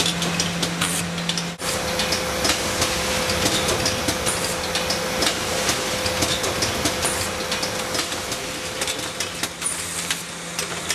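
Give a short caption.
Kern 515 EasyMailer paper-handling machine with its annex sheet feeder running: a steady motor hum under continual fast, irregular clicking and clacking from the sheet feed and transport.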